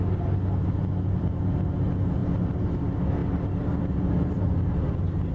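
Ikarus 250.59 coach's rear-mounted Rába-MAN six-cylinder diesel droning steadily under way, with road rumble, heard from inside the passenger cabin.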